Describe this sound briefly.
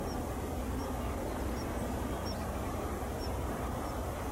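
Steady low harbour rumble.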